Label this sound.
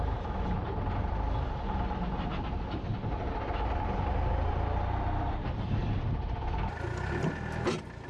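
forklift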